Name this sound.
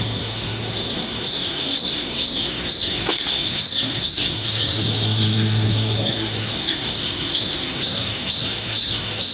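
insects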